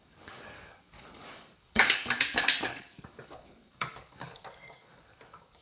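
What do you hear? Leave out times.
Scattered knocks and clicks of a wood lathe's tailstock and live center being slid into place and set against a turned wooden piece held on a jam chuck.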